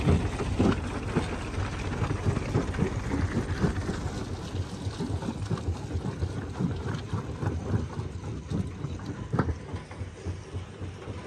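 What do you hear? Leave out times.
A jaw crusher running and breaking rocks: a dense, continuous crackle of stone cracking and grinding over the machine's steady rumble.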